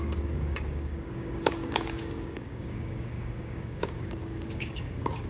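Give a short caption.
Tennis ball struck by racquets in a doubles rally on a hard court.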